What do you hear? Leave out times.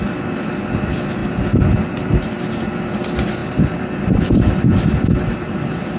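Hands folding and pressing a cardstock paper puppet together: soft low thumps of fingers and paper with faint crinkles.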